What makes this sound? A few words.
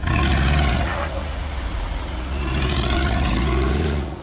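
car engine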